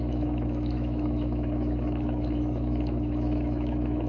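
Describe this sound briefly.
Aquarium filter running: a steady motor hum under a continuous sound of water pouring into the tank.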